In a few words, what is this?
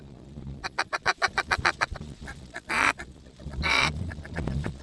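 duck quacks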